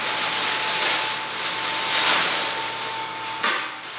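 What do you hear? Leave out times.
Small blower fan of an inflatable T-rex costume running with a steady whine.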